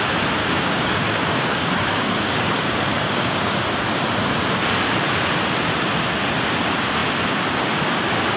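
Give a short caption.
Floodwater rushing through the open gates of a dam spillway and churning in the river below.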